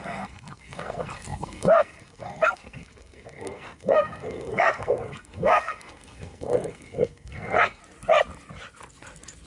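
Dogs barking at play, about ten short barks in quick bouts, the loudest about two seconds in. The barking stops after about eight seconds.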